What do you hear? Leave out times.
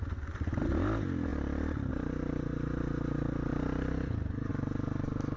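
Dirt bike engine running while the bike is ridden, steady for most of the time.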